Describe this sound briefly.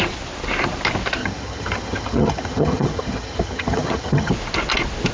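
Irregular clicks, knocks and light rattles of a boat's steering cable and helm hardware being handled as the cable is fed into a tilt helm.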